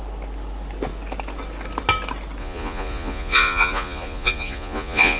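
Metal spoon clinking against a large glass bowl of curry as it stirs and scoops: several sharp chinks with a brief ring, the loudest about three seconds in.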